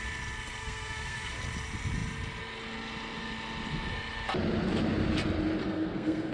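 Electric fuel pump, apparently homemade, running with a steady whine as it pumps fuel into a motorcycle's tank. About four and a half seconds in, the sound cuts to a louder low rumble with wind noise.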